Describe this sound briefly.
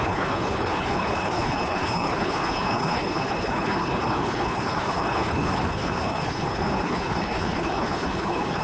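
Jet airliner engines running steadily: an even rush of noise with a high whine held on a few steady tones.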